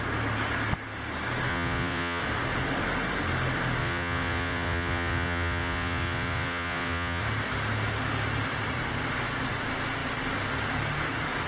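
Alimak raise climber's drive running as the platform climbs the guide rail up the raise: a loud, steady hiss over a wavering low drone, dipping briefly about half a second in before settling back.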